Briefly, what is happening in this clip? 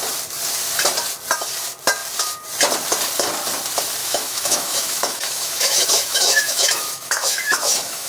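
Fried rice sizzling in an iron wok while a metal ladle stirs and scrapes through it, with frequent sharp clinks of the ladle on the wok and brief metallic rings. This is the final stir-fry after the salted kombu goes in, just before the rice is done.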